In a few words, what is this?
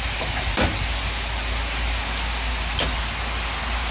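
clicks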